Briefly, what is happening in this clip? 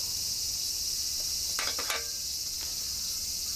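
A loud, steady insect chorus.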